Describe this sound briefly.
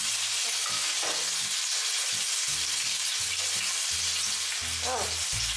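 Hot oil sizzling steadily as battered plantain fritters fry in a pan, with a wooden spatula scraping and stirring thick batter in a glass bowl.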